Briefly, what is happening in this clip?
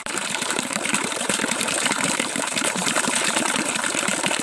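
Small forest stream running steadily over rock.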